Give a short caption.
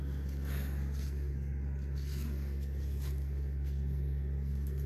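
A steady low hum from a running motor, unchanging throughout.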